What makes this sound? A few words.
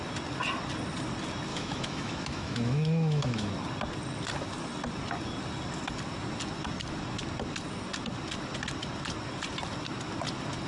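knocks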